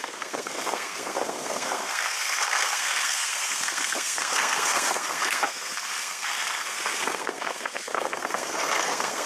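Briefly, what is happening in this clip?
Skis sliding and scraping over groomed snow, a rushing hiss that swells and fades with each turn, with wind buffeting the microphone.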